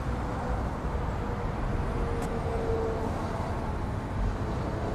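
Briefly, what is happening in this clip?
Steady low rumbling background noise.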